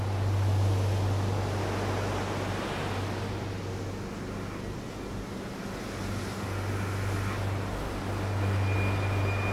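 Low, steady rumbling drone under a rushing, wind-like hiss, easing off slightly in the middle; a thin, steady high tone joins near the end.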